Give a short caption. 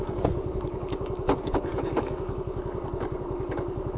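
Scooter engine idling with a fast, even pulse.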